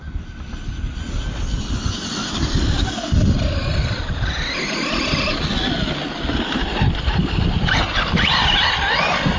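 Brushless electric motor of a 1/10 scale Remo Hobby 1035 M-Maxx RC monster truck running on a 3S battery, its thin whine rising and falling in pitch with the throttle. The whine is loudest about eight seconds in as the truck comes close, over a low, uneven rumble.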